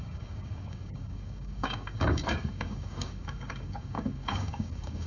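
Scattered light clicks and knocks of metal parts as a button press frame and its bolts are handled against the base plate. The clicks start about one and a half seconds in and come a few at a time, with a faint room hum under them.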